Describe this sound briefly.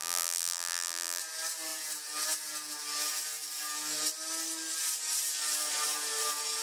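Electric angle grinder with an abrasive sanding disc stripping paint from a car door down to bare metal: a steady motor whine whose pitch dips and recovers as the disc is pressed and eased, over a gritty rasp of abrasive on metal.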